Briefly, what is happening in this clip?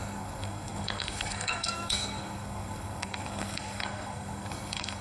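Kitchen utensils clinking lightly against bowls and dishes, a few of the clinks ringing briefly.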